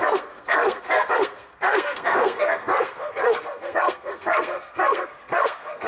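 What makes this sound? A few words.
dog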